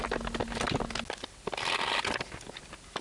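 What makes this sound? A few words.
file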